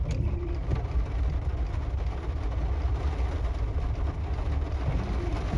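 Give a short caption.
Rain falling in a thunderstorm over a constant deep rumble.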